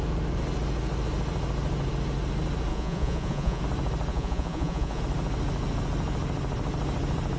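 Helicopter turbine and rotor running steadily: a constant low hum under an even, broad rushing noise.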